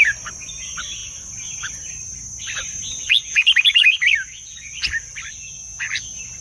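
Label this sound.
bulbul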